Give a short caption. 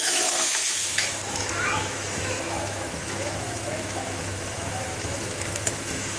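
Chopped onions frying in ghee in a steel kadai, sizzling steadily as they are stirred with a metal spoon on their way to golden brown.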